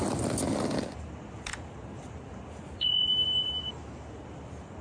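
Loud rushing and clattering of a passing train, cut off abruptly a little over half a second in. After it, a single click and then one steady high beep lasting about a second.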